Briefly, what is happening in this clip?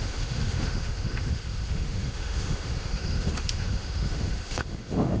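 Mountain bike ridden fast down a dirt singletrack, heard from a handlebar-mounted camera: a steady low rumble of wind on the microphone and tyres on dirt.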